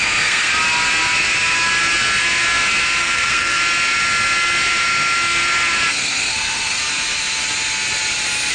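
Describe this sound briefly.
Handheld rotary tool spinning a brass wire wheel brush at high speed as a small brass lighter part is held against it: a loud, steady high-pitched whine whose pitch wavers and shifts as the part presses on the wheel.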